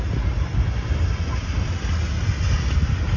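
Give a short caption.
Steam locomotive hauling a train of coaches as it approaches along the track, a steady rumble that grows gradually louder.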